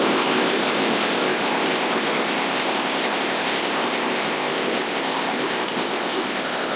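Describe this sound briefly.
Waterfall: a steady, even rush of falling water, with little deep rumble.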